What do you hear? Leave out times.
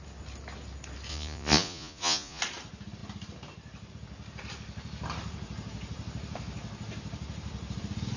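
Plastic strapping bands on a bale of used clothing being cut and pulled loose.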